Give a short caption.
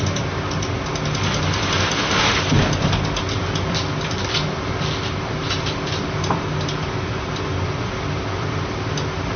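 A newly hatching chicken chick peeping.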